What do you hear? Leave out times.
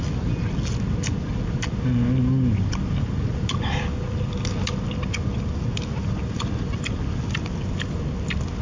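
Steady low wind rumble on the microphone, with scattered sharp clicks and smacks from eating by hand.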